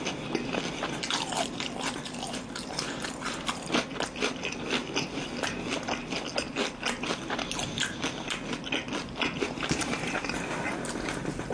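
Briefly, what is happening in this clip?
Close-miked chewing and crunching: a person eating crispy fried sweet-and-sour pork (guobaorou), with many small crunches and mouth clicks throughout.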